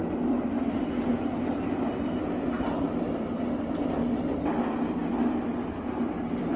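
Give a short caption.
JZC350 drum concrete mixer running.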